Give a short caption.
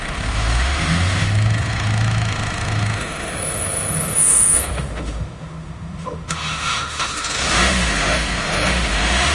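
Off-road buggy engine running.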